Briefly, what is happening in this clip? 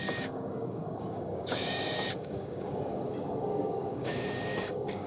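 Cordless drill-driver backing out Phillips-head screws from a dishwasher's side panel.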